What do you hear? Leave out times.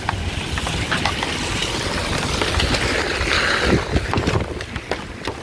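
Rainy city street ambience.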